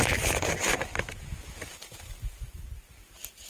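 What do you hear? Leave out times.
Plastic scoop digging into partly frozen compost and lumps of it dropping onto loose soil.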